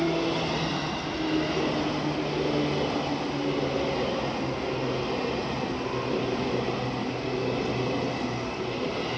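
A yellow Seibu electric commuter train passing over a level crossing. The wheels make a loud, steady rolling noise, under a low hum that drops slightly in pitch.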